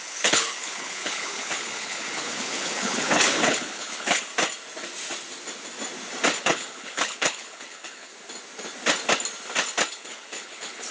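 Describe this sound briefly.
New York City subway train passing close by.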